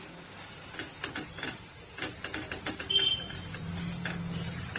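A spatula scraping and clacking against a kadai as jute leaves are stirred together with salt and turmeric. A low hum joins in during the second half.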